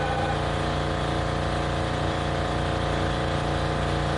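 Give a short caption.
Ryobi 662H offset printing press running, a steady machine hum with a faint pulsing tone that comes and goes several times.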